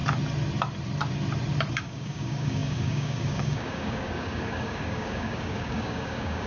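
A metal spoon clicks against a small bowl several times as a sauce is mixed, over a steady low hum. About three and a half seconds in this gives way to a pot of water at a rolling boil, a steady bubbling hiss.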